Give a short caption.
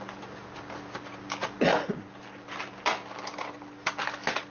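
Clicks and rattles of a clear plastic box of blue crimp connectors being opened and the small plastic connectors being picked out by hand.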